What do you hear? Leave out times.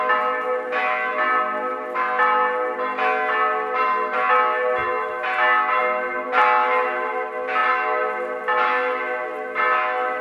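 Church bells of Högsäter Church ringing steadily, their strikes overlapping in an irregular pattern while each tone hangs on between strikes.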